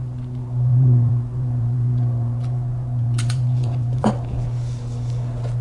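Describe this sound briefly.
Small metal clicks and taps of a screwdriver and screw working in an Edison Triumph phonograph motor's switch bracket.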